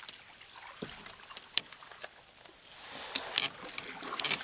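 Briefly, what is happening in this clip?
Paddle strokes in calm creek water.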